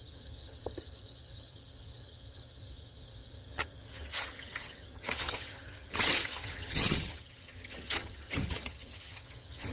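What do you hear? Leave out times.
Insects chirping in a steady high-pitched chorus, with rustling and crackling of dry vines and brush underfoot.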